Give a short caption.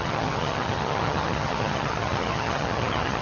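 Outdoor nature ambience: a steady even hiss, with a few faint, short, high bird chirps now and then.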